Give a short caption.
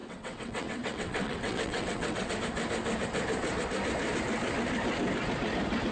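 A Beyer Peacock 2-4-0 tank steam locomotive on 3 ft narrow gauge working a train.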